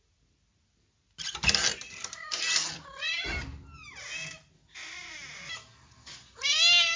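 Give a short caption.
Kittens meowing.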